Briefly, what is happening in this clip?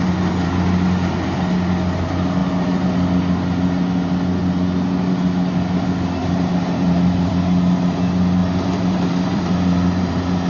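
Kubota DC-70 combine harvester's diesel engine running steadily as the machine cuts rice, with a slight even pulsing in its note.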